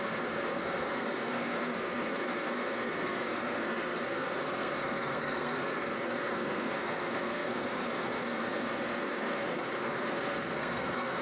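Vertical milling machine running steadily, its end mill cutting flats on the end of a metal bar held in the vise to square it.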